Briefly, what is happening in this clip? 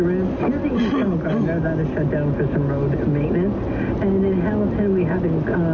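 A voice talking without a break on the car radio, heard inside the car's cabin.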